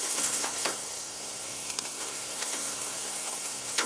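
Sauce-mopped elk ribs sizzling on a hot charcoal grill: a steady high hiss with scattered small crackles and pops, and a sharper click about four seconds in.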